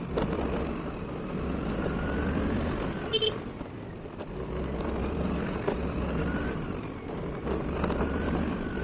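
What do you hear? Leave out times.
Riding a motor scooter.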